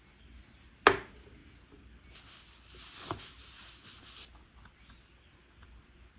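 Water from a plastic dropper bottle falling onto pressed eyeshadow powder: one sharp plop about a second in, then a soft crackling hiss with a lighter tap in the middle. Faint ticks from metal tweezers near the end.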